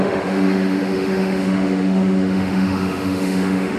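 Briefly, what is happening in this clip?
A steady, low machine hum with a noisy wash over it, unchanging throughout.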